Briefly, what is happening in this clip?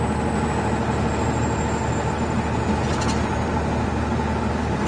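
Old International semi truck's diesel engine droning steadily, heard inside the cab at highway speed.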